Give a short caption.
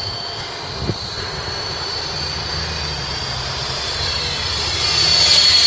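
KDS 450 electric RC helicopter in flight.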